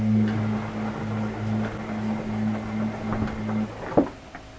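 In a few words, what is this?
fire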